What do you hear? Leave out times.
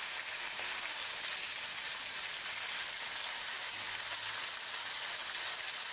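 Fish heads frying in hot oil in a metal wok: a steady, loud sizzle.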